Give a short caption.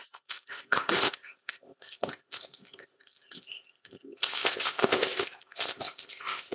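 Cardboard Apple iPad Pro box being handled.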